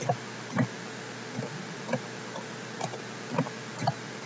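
Computer keyboard keys pressed one at a time: about eight faint, separate clicks at an uneven pace as a word is typed.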